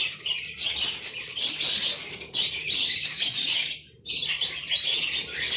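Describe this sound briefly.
A colony of budgerigars chattering and warbling together, a dense, continuous mass of high chirps with a few brief lulls.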